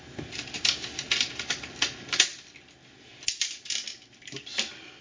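Clicks and light rattling of the Commodore 128's plastic case and metal shielding as hands work a ground strap loose and lift the top case away. A quick run of sharp clicks comes first, then a few scattered ones about three to four and a half seconds in.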